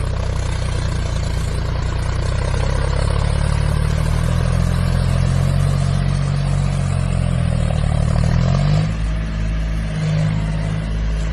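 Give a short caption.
John Deere 5045 tractor's diesel engine running hard and revving while the tractor is stuck in deep mud and straining to pull free.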